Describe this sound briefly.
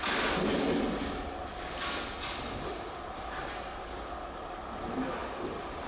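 Indistinct voices in a large room, with three brief rustling or knocking noises.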